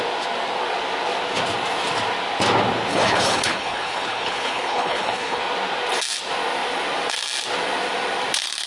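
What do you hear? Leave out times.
Short, irregular bursts of MIG welding crackle as a sheet-steel floor panel is tack-welded in place, with sharp clicks and knocks between them over a steady hum.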